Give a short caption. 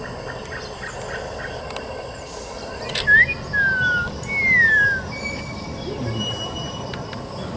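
Tropical rainforest ambience: a steady high-pitched insect drone.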